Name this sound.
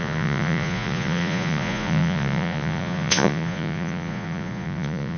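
hum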